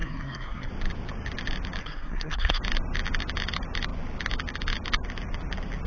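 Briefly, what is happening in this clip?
A vehicle travelling along a gravel farm track: a steady low rumble with irregular crunching, scraping and rattling.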